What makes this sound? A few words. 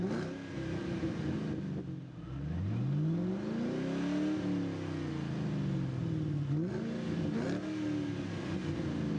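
car engine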